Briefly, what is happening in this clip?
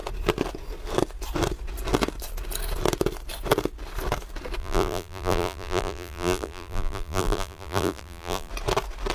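Hard white crushed ice being chewed close to a clip-on microphone.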